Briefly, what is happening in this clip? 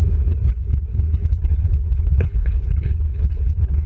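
Wind buffeting and road rumble picked up by a handlebar-mounted GoPro on a road bike riding along pavement: a loud, steady low rumble.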